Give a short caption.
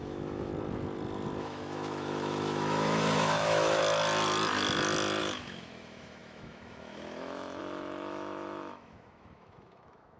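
A 150cc off-road go-kart buggy's small engine revving up and down as it drives over dirt trails.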